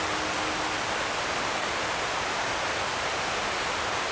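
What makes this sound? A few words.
creek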